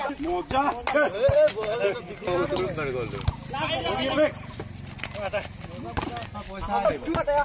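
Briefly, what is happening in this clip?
Men's voices shouting and calling out during an outdoor volleyball game, with sharp smacks of hands striking the volleyball scattered throughout.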